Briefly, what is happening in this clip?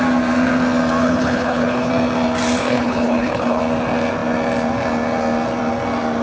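Outboard engines of 50 hp racing tunnel-hull powerboats running flat out, a steady engine whine that holds its pitch.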